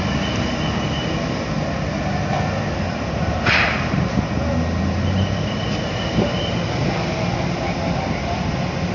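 Heavy-haul transporter carrying a power transformer, its engine running with a steady low rumble as it climbs the ship's loading ramp. A high thin whine comes and goes twice, and there is one sharp metallic clank about three seconds in.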